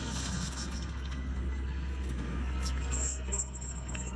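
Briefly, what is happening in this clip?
Crawler bulldozer's diesel engine running steadily with a deep drone, over rattling, clanking and squeaking from its steel tracks.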